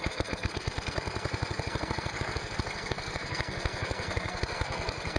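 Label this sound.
small engine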